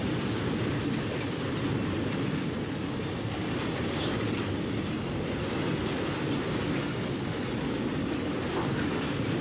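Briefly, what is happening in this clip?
Freight train passing close by: the locomotive's horn sounds as it goes past.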